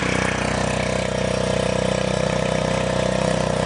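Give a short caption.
Harbor Freight Predator 79cc single-cylinder four-stroke engine running steadily on a repowered MTD wheel edger.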